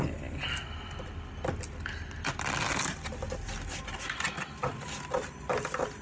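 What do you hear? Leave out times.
A deck of cards shuffled by hand.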